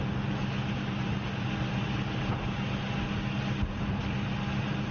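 A vehicle's engine idling with a steady low hum, under a constant rushing noise, with a faint knock about four seconds in.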